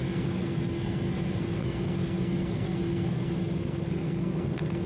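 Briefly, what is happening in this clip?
Steady drone inside an airliner's cabin as it taxis, from the jet engines at idle and the cabin air, carrying two held hum tones.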